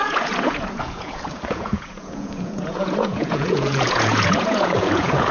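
Water sloshing and splashing around sea kayaks being paddled, with a few knocks and other people's voices in the background.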